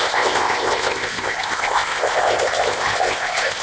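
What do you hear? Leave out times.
Shallow river running steadily over a stony bed and around a fallen log, an even rush of rippling water.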